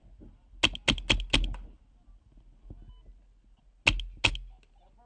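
Paintball marker shots fired close by, sharp cracks: a quick string of four about half a second in, then two more about four seconds in.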